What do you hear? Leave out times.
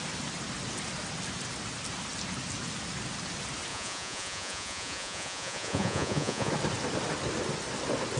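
Steady rain with thunder.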